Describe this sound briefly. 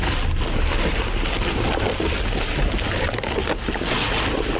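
Black plastic bin bags and rubbish rustling and crackling as they are pulled about and rummaged through inside a dumpster.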